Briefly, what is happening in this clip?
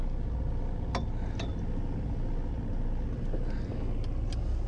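Steady low hum of the fishing boat's machinery.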